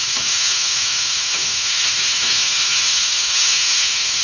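Two thick chuck steaks sizzling in butter on a hot griddle: a steady frying hiss.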